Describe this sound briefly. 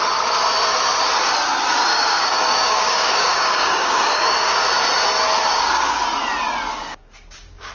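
Cordless electric paint sprayer running with a steady motor whine while spraying water-based polyurethane.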